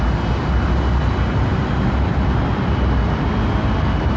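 Steady low rumble of distant city traffic and background noise, with a faint high steady hum above it.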